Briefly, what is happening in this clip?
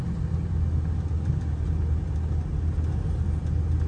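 Steady low rumble of a moving vehicle's engine and tyres, heard from inside the cabin.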